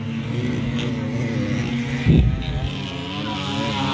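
Engines of small racing motorcycles running as they ride the dirt track, several at once, with their pitch rising over the last second or so as they accelerate. A brief low thump comes about halfway through.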